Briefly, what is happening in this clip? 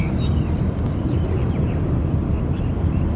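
Steady low rumble of a large container ship's diesel engine and hull passing close by.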